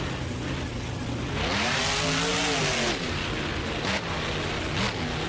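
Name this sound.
monster truck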